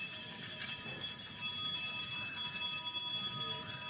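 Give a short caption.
Altar bells rung at the elevation of the consecrated host.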